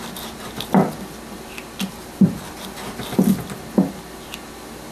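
Wooden rolling pin knocking on a wooden board while small puris of semolina dough are rolled out: a few dull knocks, irregularly spaced about a second apart.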